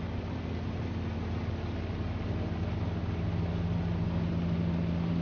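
Engine of a lake tour boat cruising past: a steady low hum that grows a little louder toward the middle.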